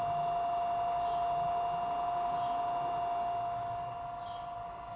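Small electric circulation pump of a water-cooling suit running with a steady whine as it pumps water through the suit's tubing.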